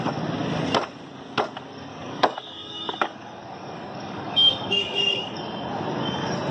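About four sharp knocks of a butcher's knife chopping pork on a wooden table in the first three and a half seconds, over steady street traffic noise. A vehicle horn sounds briefly around the third second, and another short horn comes about halfway through.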